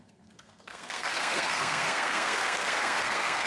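Studio audience breaking into applause about half a second in, then clapping steadily and densely.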